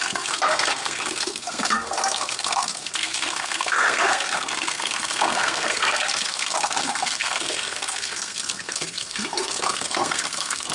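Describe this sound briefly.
A stream of tap water pouring steadily onto a concrete slab and into a pan as dishes are washed by hand.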